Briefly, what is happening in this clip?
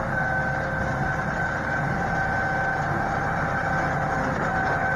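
John Deere utility tractor's diesel engine running as it works clay-and-rock fill with its front loader bucket, with a steady high whine over the engine.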